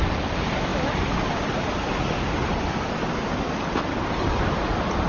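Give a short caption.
Steady rushing of river water.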